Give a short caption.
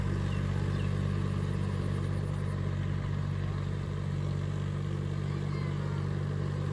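Farmtrac 6050C tractor's diesel engine running steadily under load as it drives a rotary tiller through flooded paddy mud.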